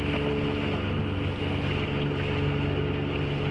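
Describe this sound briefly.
Motorboat engine running steadily under way.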